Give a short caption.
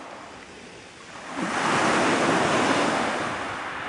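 Sea waves breaking on a beach.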